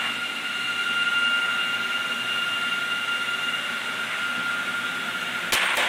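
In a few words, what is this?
toy hammer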